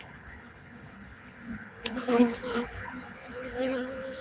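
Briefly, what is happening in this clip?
Honeybees buzzing at an open hive.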